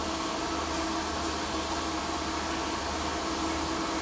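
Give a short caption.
Steady machinery hum: a low, fast-fluttering throb under several held tones, with a faint hiss above, unchanging throughout.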